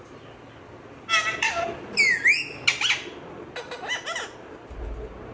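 Pet parakeet calling: a quick series of short, high, pitched calls, one sliding down and back up, for a few seconds starting about a second in.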